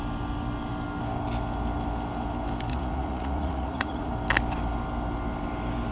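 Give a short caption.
Green onion stalks snapping and rustling as they are picked by hand, with a few sharp snaps.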